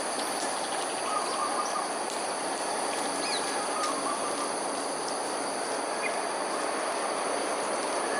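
Steady outdoor ambience: an even hiss under a continuous high-pitched insect drone, with a few brief faint bird chirps.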